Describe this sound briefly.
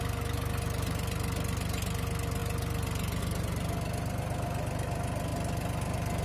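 Farm tractor's diesel engine running steadily under load as it pulls a spring-tine cultivator through ploughed soil.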